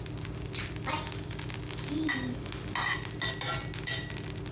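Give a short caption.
Butter sizzling as it melts in a hot Matfer Bourgeat carbon steel frying pan while a stick of it is rubbed around the pan.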